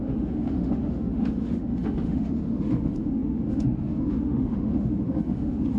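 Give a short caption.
Inside the cabin of a diesel express train running along the line: a steady rumble of engine and wheels on rail, with scattered light clicks from the track.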